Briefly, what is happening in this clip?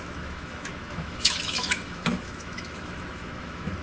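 White vinegar poured from a gallon plastic jug into a measuring cup and tipped into a metal pot.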